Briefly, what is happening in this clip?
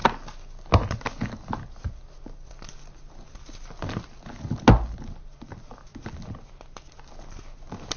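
Reformed gym chalk crumbled and crushed by hand over a pile of broken chalk: continuous gritty crunching with frequent sharp cracks, and a few dull thuds as chunks drop onto the pile.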